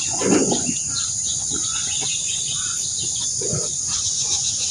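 Insects chirring in a steady, high-pitched drone, with no pause.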